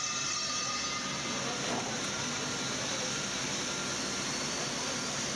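Two-ply single facer corrugating line running: a steady, loud mechanical din from the rollers and board conveyor as the paper feeds through.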